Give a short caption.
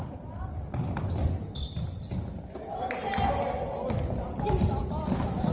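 Basketball bouncing on a hardwood gym floor during play, with short impacts scattered throughout and voices of players and spectators echoing in the hall.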